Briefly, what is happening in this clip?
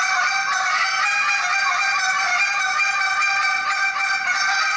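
Hand-blown goose call worked in a fast competition routine.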